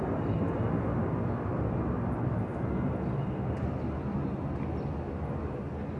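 Twin-engine jet airliner climbing out overhead: a steady, deep jet-engine rumble that fades slowly as the plane draws away.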